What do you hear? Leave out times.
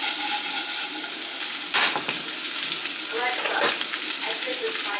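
Food sizzling steadily in a frying pan as it is stirred with a spatula, with a few sharp clacks of utensil against the pan.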